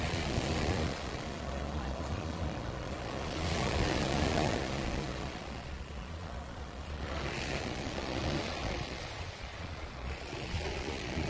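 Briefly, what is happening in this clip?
Small sea waves breaking and washing up a sandy beach.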